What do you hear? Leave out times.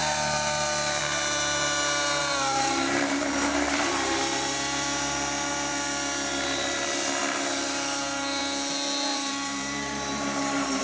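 Align T-Rex 700N nitro RC helicopter in flight: its glow engine and rotor blades run at high speed, the pitch swinging up and down over and over as it manoeuvres.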